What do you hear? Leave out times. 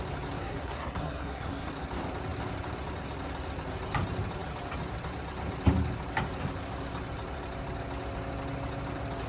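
A Scania V8 truck engine running steadily to drive a truck-mounted crane's hydraulics.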